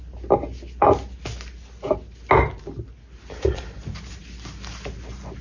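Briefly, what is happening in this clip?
A series of sharp wooden knocks and taps.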